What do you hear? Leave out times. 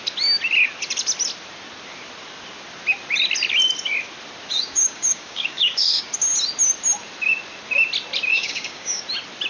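A flock of house sparrows chirping: short chirps, often in quick runs of several, coming in bunches with brief pauses.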